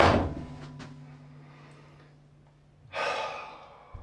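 A wooden door slams shut right at the start, with a sharp crack and a short heavy rumble. About three seconds later a person takes a loud, sharp breath.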